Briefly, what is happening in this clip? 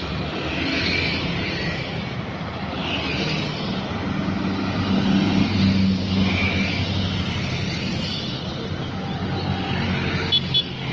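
Roadside traffic: motorbike and truck engines passing one after another in a steady hum that swells and fades, with tyre noise.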